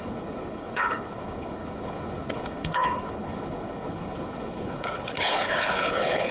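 A metal strainer clanking twice against the rim of an aluminium colander basin, each strike ringing briefly, then a longer rattling clatter near the end as boiled chicken pieces are tipped in.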